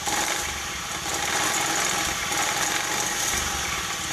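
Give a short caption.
Engine of a fuel-injected Honda automatic scooter running and being revved, loud for most of the time, in a clip that demonstrates 'gredek', a judder on pulling away. It is interrupted by abrupt cuts.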